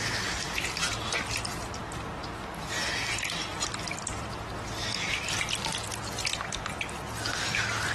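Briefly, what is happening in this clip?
Water-soaked floral foam squeezed and crumbled by hand.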